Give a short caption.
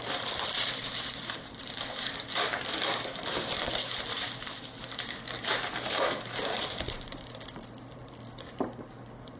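Foil trading-card pack wrappers crinkling as packs are handled and opened, with cards riffled and tapped on the table: a busy run of sharp crackles and clicks.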